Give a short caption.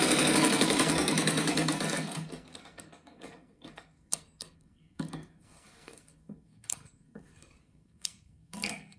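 Sewing machine running steadily, stitching a strip of fabric onto a patchwork block.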